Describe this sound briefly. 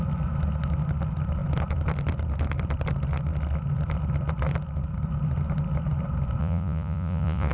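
Wind rushing over a camera microphone mounted just below a road bike's handlebars while riding, a steady loud low rumble, with scattered short knocks from road bumps carried through the mount.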